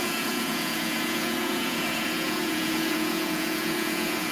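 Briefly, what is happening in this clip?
Circle sawmill's large circular blade spinning.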